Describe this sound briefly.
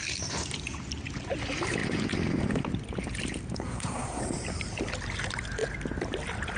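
Kayak paddle strokes on calm water: the blades dip and swirl through the water, and drips trickle and patter off them between strokes.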